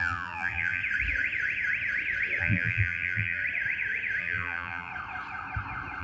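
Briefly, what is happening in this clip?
Car alarm going off and cycling through its tones.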